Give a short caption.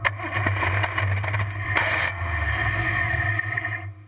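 1450 hp supercharged alcohol drag-boat engine coming off throttle.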